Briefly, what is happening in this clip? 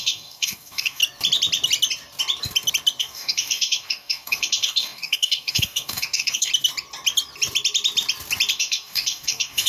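European goldfinches twittering: rapid, nearly unbroken runs of high chirps. These are the contact calls goldfinches use to call to one another, known to set other goldfinches singing.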